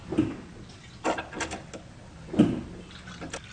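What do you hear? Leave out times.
Brake fluid and air spurting through an opened speed bleeder into a clear bleed tube while the brakes are pumped to clear the line.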